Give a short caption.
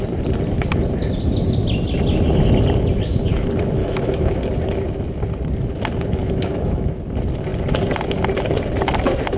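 Mountain bike running downhill over dirt and loose stones: tyres rumbling and crunching.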